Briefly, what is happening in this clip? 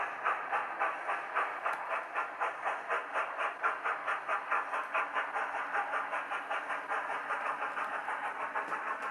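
Steam-locomotive exhaust chuffs played by a Hornby HM7000-21TXS sound decoder through the small speaker in a Hornby BR Standard Class 9F model.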